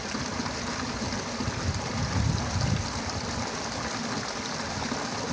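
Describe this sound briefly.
Steady rushing and trickling of water flowing in a small muddy irrigation ditch, with irregular low rumbles and a couple of brief soft knocks.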